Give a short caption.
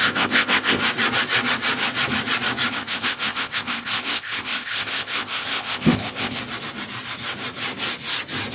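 Wet sanding by hand.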